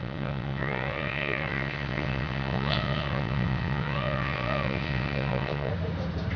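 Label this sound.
cat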